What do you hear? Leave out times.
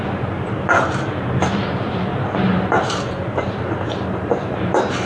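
Metal spoon knocking against a stainless steel bowl while stirring flour-coated sweet corn kernels.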